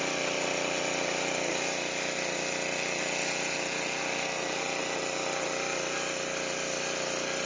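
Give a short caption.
Gas engine of a Craftsman pressure washer running steadily under load, with the hiss of the high-pressure water jet blasting the plow's steel frame and coil springs.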